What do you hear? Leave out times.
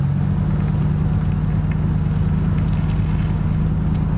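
A vehicle engine running steadily, a low even hum that holds one pitch.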